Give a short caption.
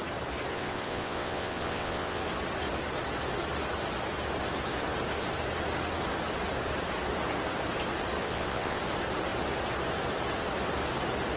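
Heavy rain falling steadily on a paved courtyard and a canopy roof, with water pouring off the canopy's edge; an even, unbroken hiss throughout.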